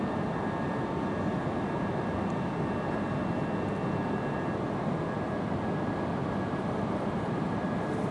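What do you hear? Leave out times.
E6 series Shinkansen train standing at the platform, its onboard equipment humming steadily with a thin, constant high whine over the noise.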